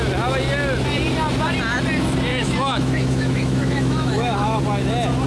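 Steady drone of a light aircraft's piston engine heard from inside the cabin during the climb, with people's voices over it.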